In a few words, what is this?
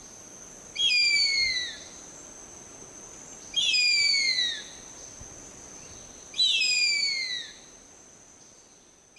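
raptor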